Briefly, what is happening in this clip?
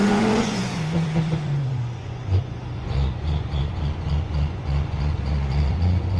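Diesel pulling pickup (3.0 Limited Pro Stock class, 3-inch turbo) at full throttle under sled load.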